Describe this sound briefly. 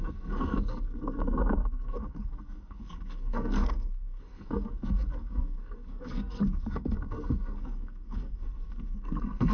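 Water sloshing and splashing around a small fishing boat, with a constant deep wind rumble on the microphone.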